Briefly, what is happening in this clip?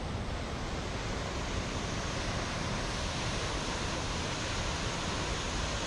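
Steady rushing roar of a large glacier-fed waterfall falling onto rocks.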